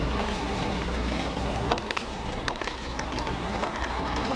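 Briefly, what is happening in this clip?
Badminton rally.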